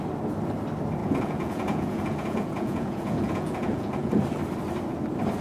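Interior running sound of a 2006 Isuzu Erga PJ-LV234L1 non-step city bus under way: steady diesel engine hum and road noise, with a few light clicks at the start and again near the end.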